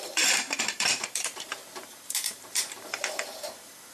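Aluminium pressure cooker lid being fitted into the pot and closed, giving a run of sharp metal clicks and clanks over the first three seconds.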